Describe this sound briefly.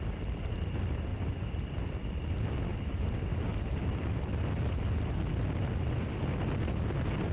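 Wind buffeting the microphone of a handlebar-mounted camera on a moving motorcycle, over the steady running of its engine and tyres on the road.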